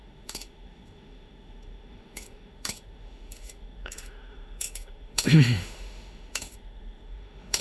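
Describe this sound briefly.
Metal fork clinking against a ceramic bowl while stirring beaten eggs, a scattering of sharp, irregular taps.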